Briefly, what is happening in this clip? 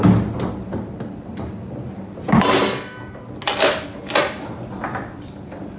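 Foosball table in play: the hard ball struck by the rod men and knocking against the table walls, a run of sharp, irregularly spaced knocks.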